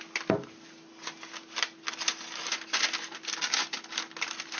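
Parchment paper folded and handled around a pile of loose dried herbs, crinkling in quick, irregular crackles, over a faint steady hum.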